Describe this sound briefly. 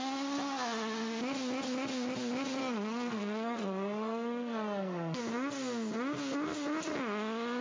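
Rally-prepared Ford Escort Mk2 engines revving at a stage start. First one car blips the throttle in quick rising and falling revs.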